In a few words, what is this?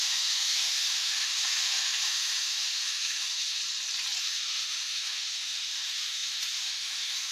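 frying food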